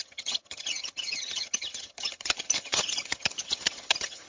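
Packing tape being slit and pulled off a cardboard shipping box with a small improvised blade, giving an irregular run of scratchy crackles and tearing, with the cardboard rustling.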